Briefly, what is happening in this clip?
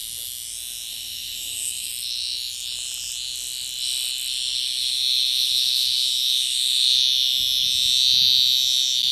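Chorus of cicadas buzzing, a loud, high, steady drone.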